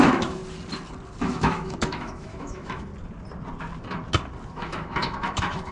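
Scattered knocks and clatters of loose stones and a metal wheelbarrow being tipped, the loudest clatter just after the start, then irregular smaller knocks.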